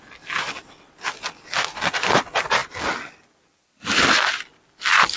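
Embroidered mekhela chador cloth rustling and swishing as it is handled and folded close to the microphone, in a string of short bursts.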